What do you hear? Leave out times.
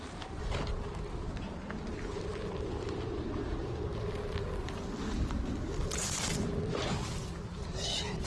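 Hub motor of a DIY one-wheel electric board (SuperFlux motor) straining up a very steep dirt slope at high current, with the knobby tyre crunching over dry grass and gravel.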